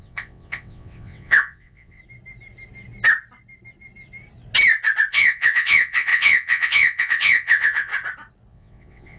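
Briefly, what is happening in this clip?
Grey francolin (teetar) calling.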